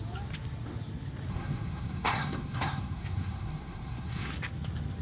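A hushed crowd with a steady low hum behind it. One sharp, loud cough comes about two seconds in, with a smaller one just after.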